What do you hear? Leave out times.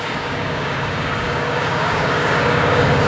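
Passenger coaches rattling past over the rail joints.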